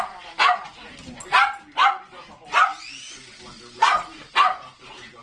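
Shetland sheepdog barking sharply, seven barks mostly in pairs about half a second apart.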